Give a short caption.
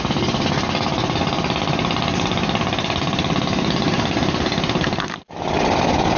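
Steady low rumble of a distant engine.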